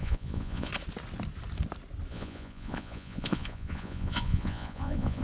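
Footsteps on a paved trail, heard as scattered short clicks, over a rumble of wind and handling noise on the microphone. A voice begins near the end.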